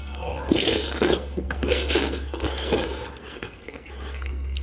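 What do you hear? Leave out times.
Close-up eating sounds of a family eating boiled chicken and broth: spoons clinking on ceramic bowls, wet slurping of broth and chewing, in a run of irregular short clicks and smacks.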